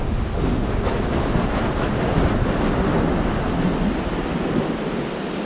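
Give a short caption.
Sea washing around the pier, with wind buffeting the microphone.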